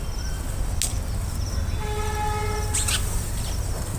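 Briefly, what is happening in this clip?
Hands scooping and mixing loose soil and manure in a planting pit.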